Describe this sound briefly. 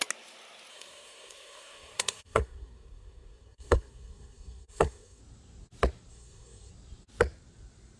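Arrows being shot from a recurve bow: about a dozen sharp snaps of release and arrow strike.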